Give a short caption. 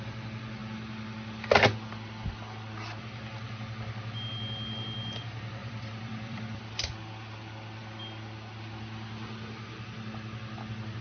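A low steady hum with a few sharp clicks and knocks as multimeter probes and plastic vacuum-cleaner parts are handled. Short high multimeter beeps sound a few times.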